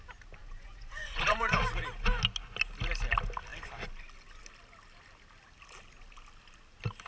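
Indistinct voices calling out from about half a second in for a few seconds, then a quieter stretch with scattered knocks and clicks.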